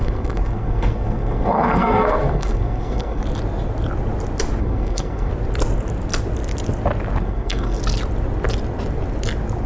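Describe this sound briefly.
Close-miked chewing of rice and curry eaten by hand, with many short wet mouth clicks and smacks.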